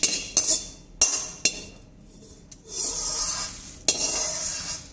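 Slotted metal spatula scraping and knocking against a steel kadai as crisp fried curry leaves are swept out into a steel bowl. There are several quick scrapes in the first couple of seconds, then two longer drags.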